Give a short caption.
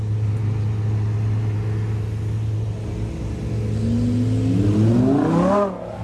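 Car engines revving as cars pull away.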